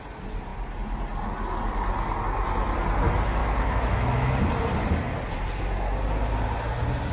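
Road traffic moving over the open level crossing: a lorry's engine pulling away and a car passing. The low engine rumble swells over the first few seconds and then holds steady.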